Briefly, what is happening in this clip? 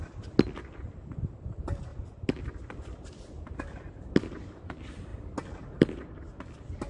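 A ball repeatedly hit against a wall in a solo rally.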